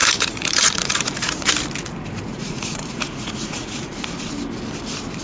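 Foil wrapper of a 2009 Topps Allen & Ginter baseball card pack crinkling and tearing as it is ripped open, a dense run of crackles that stops about one and a half seconds in. After that come only faint ticks of the cards being handled.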